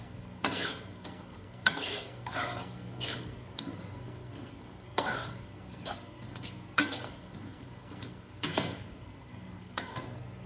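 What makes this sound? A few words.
wok stirring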